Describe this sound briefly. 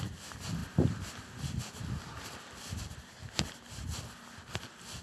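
Footsteps of someone walking barefoot on grass.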